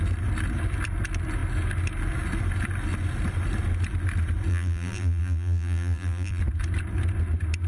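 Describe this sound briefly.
Wind and road vibration on a GoPro Hero 2 clamped to the seat post of a moving bicycle: a loud, steady low rumble, with scattered clicks and rattles from the bike.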